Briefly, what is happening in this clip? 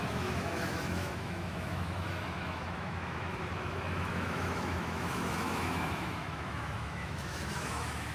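Road traffic.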